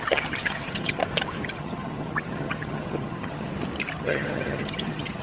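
Light splashing and sloshing in shallow muddy water, with many small scattered flicks and ticks, as a crowd of stranded small fish wriggle and hands move through the water.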